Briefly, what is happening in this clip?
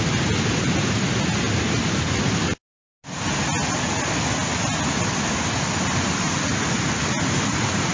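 Swollen, muddy floodwater of a forest waterfall and stream rushing over rocks, a loud steady rush; the stream is in flood after days of heavy rain.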